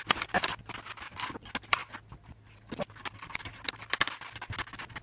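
Kitchen knife chopping a shallot and a red chilli on a cutting board: many quick, irregular taps of the blade striking the board.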